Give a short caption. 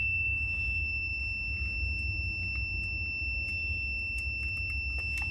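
Magnetic through-wall locator's receiver giving a continuous high-pitched beep, the sign that it is centred over the transmitter on the other side of the wall. A steady low rumble runs underneath, with a few small handling clicks.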